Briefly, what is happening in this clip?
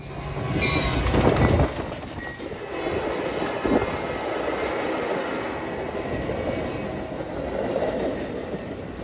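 Metra bilevel commuter cars rolling past close by.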